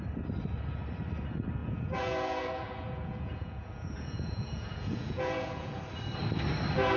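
Air horn of an approaching BNSF freight locomotive blowing a multi-note chord in the grade-crossing pattern: two long blasts, a short one, then a final long one that begins near the end. A steady low rumble runs underneath.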